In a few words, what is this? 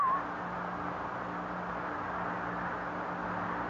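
whistle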